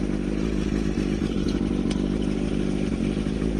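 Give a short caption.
Mercury 80 hp inline-four two-stroke outboard engine running steadily.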